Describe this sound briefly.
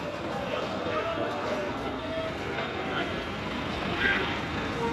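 Busy city street: crowd chatter over passing car traffic.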